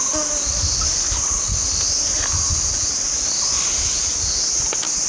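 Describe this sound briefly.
Steady high-pitched drone of insects.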